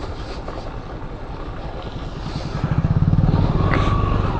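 Motorcycle engine running on the move, its low firing rhythm growing louder about three seconds in.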